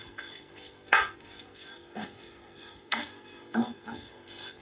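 Spatula stirring and scraping grated coconut, shallots and curry leaves around a nonstick frying pan as the coconut dry-roasts to brown. It comes as faint, uneven strokes with a few louder scrapes.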